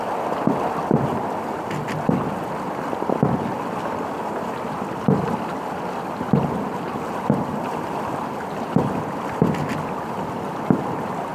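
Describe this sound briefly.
Aerial firework shells bursting.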